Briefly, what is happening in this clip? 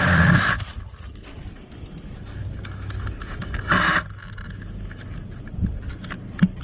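Mini electric chainsaw running in bursts as it cuts through thick woody shrub branches.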